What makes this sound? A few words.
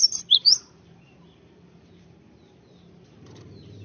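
tit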